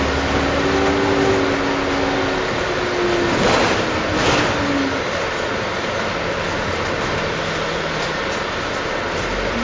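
Onboard cabin noise of a Volvo Olympian double-decker bus on the move: the engine and drivetrain whine steadily, then ease slightly lower in pitch. Two short, louder rattles come about three and a half and four and a half seconds in.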